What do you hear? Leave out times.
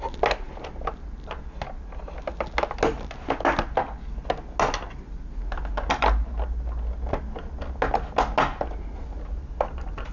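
Plastic LEGO bricks clicking and clattering irregularly as hands press pieces onto a model and pull them off, with a few sharper snaps among the lighter clicks.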